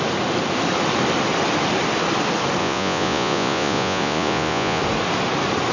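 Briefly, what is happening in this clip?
Mediterranean sea surf, rows of waves breaking and washing over shoreline rocks: a steady, dense rush of water with only gentle swells in loudness and no single crash standing out.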